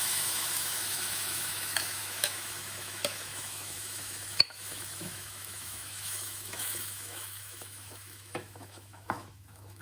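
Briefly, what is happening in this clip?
Spinach puree hitting hot oil with fried onion and spices in a pan.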